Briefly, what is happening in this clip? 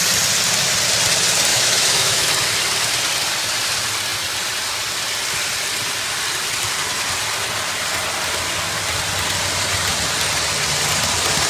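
Model Class 66 locomotive and its coaches running along the track, a steady rushing noise with a faint low motor hum.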